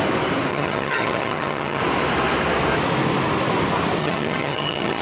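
Steady rush of muddy monsoon floodwater. A vehicle horn honks briefly near the end, and there is a short sharp sound about half a second in.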